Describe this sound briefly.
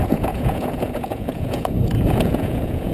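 Wind buffeting the microphone of a camera on a moving mountain bike, over the crunch and rattle of the bike rolling along a rocky dirt trail.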